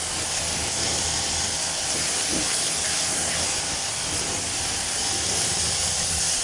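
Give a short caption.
Water spraying steadily from a pressure washer wand, rinsing soap off a car's paint.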